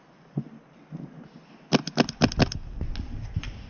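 A rapid burst of about seven sharp cracks in under a second, about halfway through: paintball fire with First Strike fin-stabilised rounds passing close overhead, the rounds known for the whistle they make in flight.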